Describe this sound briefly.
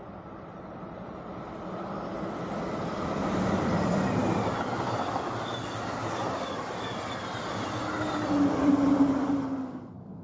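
Electric passenger trains passing on the main line: a loud rush of steel wheels on rail that builds up, with regular wheel clicks over rail joints.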